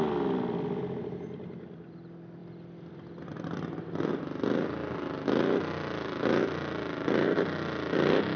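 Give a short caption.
Modified pulling garden tractor engines.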